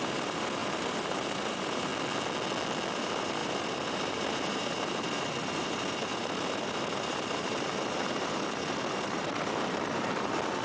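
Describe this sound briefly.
Weedhopper ultralight's two-stroke engine and propeller running steadily in cruising flight, with a constant rush of air.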